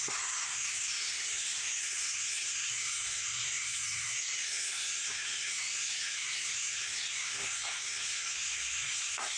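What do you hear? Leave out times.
A large flock of birds calling all at once overhead, a dense, steady, high-pitched chatter with no single call standing out.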